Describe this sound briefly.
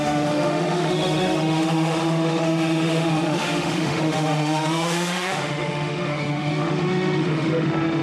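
Open-wheel race car engines revving at high speed, their pitch rising and falling again and again as cars accelerate, shift and pass.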